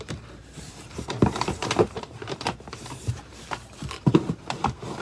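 Products and packaging being handled: scattered rustling with small knocks and clicks, starting about half a second in.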